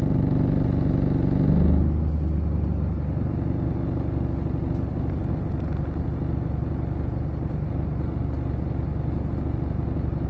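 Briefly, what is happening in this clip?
City bus engine heard from inside the cabin, idling while the bus stands.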